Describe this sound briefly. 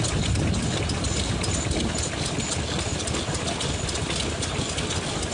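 Vintage Japanese kerosene stationary engines (sekiyu hatsudoki) with open flywheels running, a steady rapid clatter of firing.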